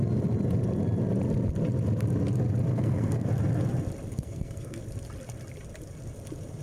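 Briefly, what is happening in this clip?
Underwater noise picked up through a camera housing: a steady low rumble with scattered clicks and crackles and a faint steady whine, growing louder late on.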